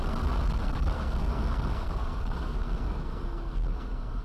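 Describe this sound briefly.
BMW M2 Competition's twin-turbo straight-six accelerating hard on track, heard from inside the cabin.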